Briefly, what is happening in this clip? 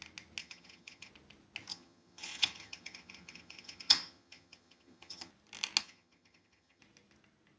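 Hot glue gun being worked around the base of a cooler module on a plastic ice box: irregular clicks and taps.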